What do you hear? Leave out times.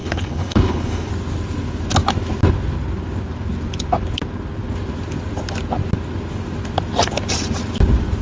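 Scattered light taps and clicks, about ten in all, as miniature doll clothes, hangers and a tiny handbag are set down on the pink styrofoam shelves and rail of a homemade Barbie boutique, with soft rustling of the handling between them. A low steady hum runs underneath.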